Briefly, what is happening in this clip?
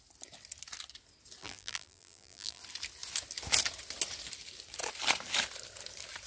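Irregular rustling and crackling of dry forest litter.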